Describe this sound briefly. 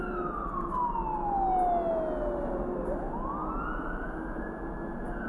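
Emergency vehicle siren on a slow wail: the pitch rises quickly, holds.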